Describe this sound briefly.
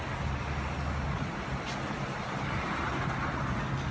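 A vehicle engine idling: a steady low hum, with a couple of faint clicks.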